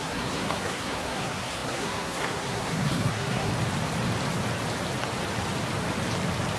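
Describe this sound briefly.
Steady rain falling, an even hiss with scattered drop ticks.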